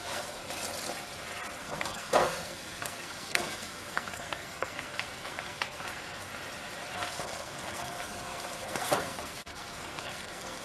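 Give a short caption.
Raisins simmering in a thick, mostly reduced sugar syrup in a stainless steel saucepan, bubbling and sizzling steadily, while a silicone spatula stirs and scrapes through them. A few sharper knocks of the spatula against the pan stand out.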